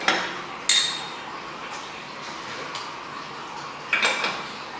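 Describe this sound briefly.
Metal parts of a pad printing machine being handled by hand: four separate metallic clinks and knocks with short ringing.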